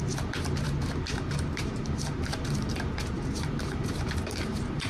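A tarot deck being shuffled by hand, overhand style: a run of irregular light card clicks and riffles, a few sharper ones among them.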